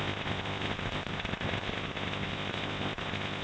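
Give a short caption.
Onboard sound of a Ducati 888's V-twin engine at racing speed, its pitch rising and falling with the throttle, buried under heavy wind rush on the microphone; the recording is overloaded, near full scale.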